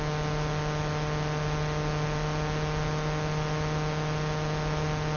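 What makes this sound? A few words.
hum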